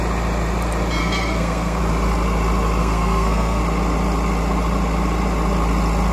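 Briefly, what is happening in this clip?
Tractor diesel engine running steadily.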